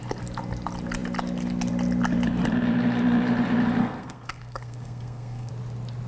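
Spatula stirring a thick cheese dip in a glass mixing bowl, with light taps and scrapes against the glass. A steady humming drone of unclear source is the loudest sound for the first four seconds and cuts off suddenly, over a constant low hum.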